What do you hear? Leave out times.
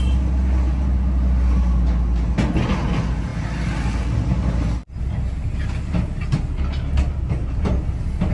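Road noise from a vehicle driving in traffic: a steady low rumble with other vehicles passing.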